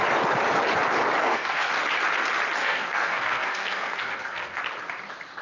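Audience applauding, heaviest in the first second and a half, then thinning out and dying away near the end.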